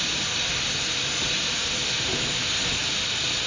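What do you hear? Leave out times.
Running noise of the Bulleid West Country class Pacific 34027 Taw Valley and the train running beside it: a steady, loud rush with steam hiss.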